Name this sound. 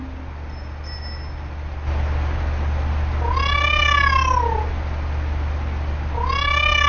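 cat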